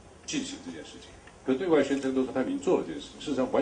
Lo-Sheng Sanatorium, Department of Health, Executive Yuan, Taiwan - Press conference
Taiwan's renowned director and choreographer for the Lo-Sheng Sanatorium incident to the government protests, Sony ECM-MS907, Sony Hi-MD MZ-RH1